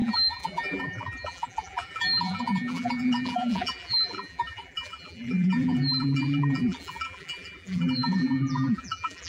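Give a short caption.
Cowbells clanking and ringing on grazing Simmental cattle.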